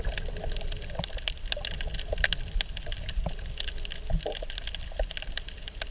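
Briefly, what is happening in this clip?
Muffled underwater water noise picked up by a GoPro below the surface: steady sloshing and bubbling with many faint scattered clicks.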